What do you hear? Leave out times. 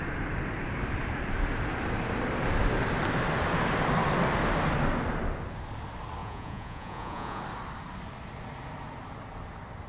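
Embraer Legacy 600 business jet on its landing rollout on a wet runway: the steady rushing noise of its Rolls-Royce AE 3007 turbofans.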